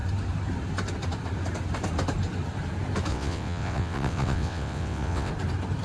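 A 15-inch-gauge miniature steam train running along the line, heard close by: a steady low rumble with scattered sharp clicks. It cuts off suddenly near the end.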